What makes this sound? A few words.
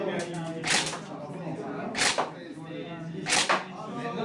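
airsoft rifle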